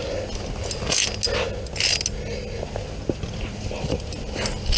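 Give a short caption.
Via ferrata lanyard carabiners and gear on the steel safety cable.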